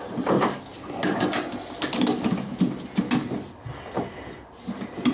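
Metal blank being set in a four-jaw lathe chuck: irregular clicks and clunks of the workpiece against the jaws and of the chuck key turning the jaw screws.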